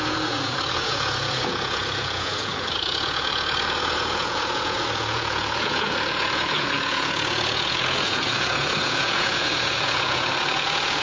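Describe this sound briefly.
Belarus 510 tractor's diesel engine running steadily while it works its front loader.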